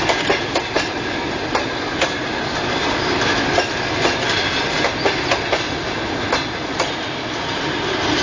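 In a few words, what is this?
passenger train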